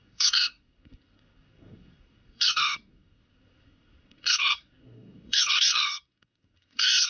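Squeaky toy giving high, chirping squeaks in six short bursts spaced one to two seconds apart. Each burst is a quick run of rising-and-falling peeps.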